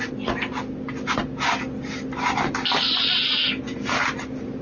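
Forks cutting into a frozen chocolate cream pie on a plate: scattered short clicks and scrapes, with a longer scratchy scrape about three seconds in, over a faint steady hum.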